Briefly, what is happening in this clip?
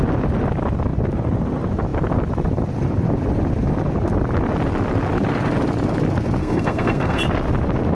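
Wind buffeting the microphone on a moving Royal Enfield motorcycle, with the engine running steadily underneath.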